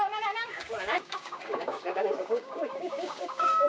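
A rooster crowing, its call ending about half a second in, then chickens clucking.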